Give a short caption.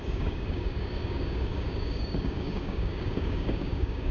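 Train wheels squealing against the rail on a curve, heard from an open coach window.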